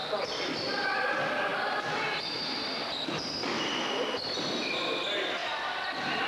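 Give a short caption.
Indoor pickup basketball game: a ball bouncing on the court, sneakers squeaking, and players calling out, all echoing in a large gym hall.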